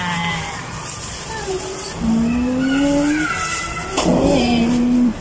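A person's voice making wordless drawn-out vocal sounds: a short wavering call near the start, then a long held tone that slowly rises in pitch, and another held tone near the end.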